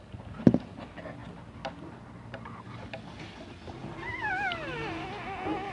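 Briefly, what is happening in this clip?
Three-day-old puppy whining.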